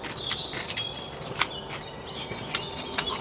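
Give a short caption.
Eating sounds: a handful of sharp clicks and smacks from chewing and from chopsticks and spoon on a plate. Birds chirp now and then over a steady outdoor background.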